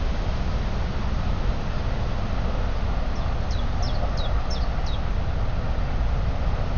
Audun-le-Tiche, Frankreich - wind, birds, frogs, distant machinery
ambience on a former industrial field, now overgrown and mostly abandoned, wind, birds, frogs, distant machinery. Behind the pond the river Alzette disappears in a tube which goes all along Rue d'Alzette in Esch.
(Sony PCM D50, Primo EM272)